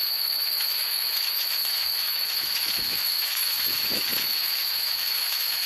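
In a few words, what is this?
wind chime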